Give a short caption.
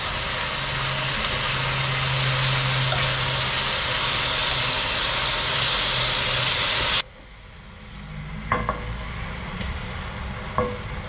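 Pork shoulder fillets sizzling loudly as they sear in hot oil in a pot.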